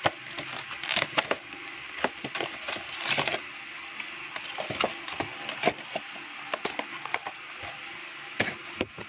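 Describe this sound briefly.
Cardboard Happy Meal box and small toy boxes being handled and opened by hand: irregular crackling, tapping and scraping of card, over a steady background hiss.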